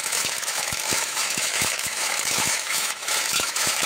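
Clams being mixed with salt by hand in a metal pot: a loud, continuous scraping rattle of shells grinding together, with irregular sharp clicks as shells knock against each other and the pot.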